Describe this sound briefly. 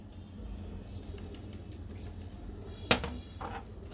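Birds chirp faintly while a few light taps sound on a tabletop.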